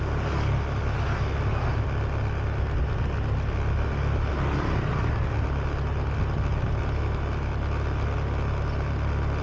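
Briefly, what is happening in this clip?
Honda Beat scooter's single-cylinder engine running steadily while riding, mixed with wind and road noise at the rider's chest. Other traffic swells past now and then.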